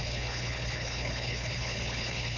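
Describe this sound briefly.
Massey Ferguson GC1723E sub-compact tractor's three-cylinder diesel engine running steadily at an even throttle while its backhoe is worked.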